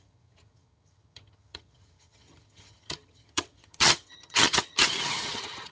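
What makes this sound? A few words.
power tool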